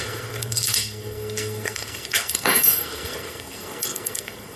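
Small screws and hand tools clinking and tapping on a workbench as they are handled: a few separate sharp metallic clicks, the sharpest a little over two and a half seconds in.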